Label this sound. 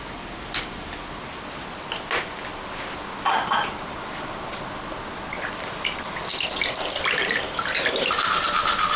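toothbrush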